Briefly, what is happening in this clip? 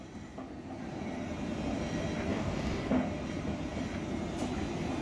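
Mechanical power hammer forging red-hot steel.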